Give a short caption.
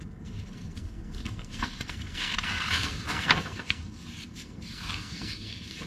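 Pages of an old 1960s paper magazine being handled and turned, the dry paper rustling and crinkling in three bursts.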